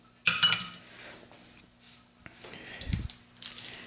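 Kitchen items handled on a granite countertop: a sharp clink with a brief ring about half a second in, then a few light knocks and a dull thump. Near the end comes a crinkling rustle as a paper sweetener packet is picked up.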